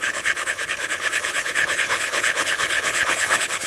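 A Sharpie marker scribbling on paper in quick back-and-forth shading strokes, several a second, making a faint dry, scratchy rasp.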